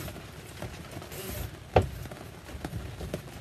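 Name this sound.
zipper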